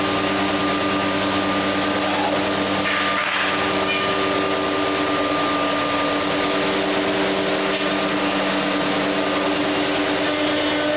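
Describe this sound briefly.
CNC router spindle with an up-shear cutter machining cherry, pocketing out material: a steady whine over the hiss of cutting and chips, with a few sharp knocks along the way.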